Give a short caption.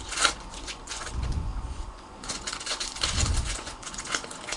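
Foil-wrapped trading-card packs crinkling as they are handled, in several short spells of crackling with pauses between, along with a few soft low thumps.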